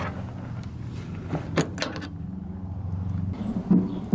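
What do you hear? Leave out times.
Door trim panel of a 1982 Toyota pickup being pried off its retaining clips with a trim tool. There are a few sharp clicks.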